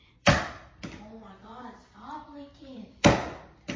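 Two sharp knocks about three seconds apart, the loudest sounds here, with a child's soft wordless humming between them.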